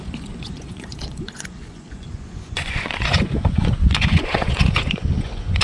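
Wind rumbling on the microphone, growing much stronger about two and a half seconds in, with light clicks and rustles of hands at a steel pot of food.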